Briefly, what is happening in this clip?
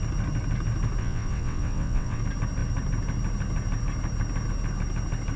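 Hotpoint front-loading washing machine in its spin cycle with the pressure switch removed, so the drum still holds foamy water. The motor runs steadily while the water churns and sloshes in the turning drum.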